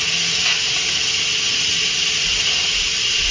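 Electric pressure cooker venting through its steam-release valve just switched from sealing to venting: a loud, steady hiss of pressurised steam escaping as the pressure is let out after cooking.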